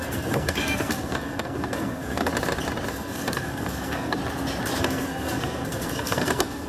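Inside a moving city bus: steady engine and road noise with frequent light rattles and clicks from the cabin.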